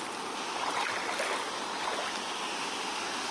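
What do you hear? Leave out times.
Steady rush of river water spilling over small waterfalls.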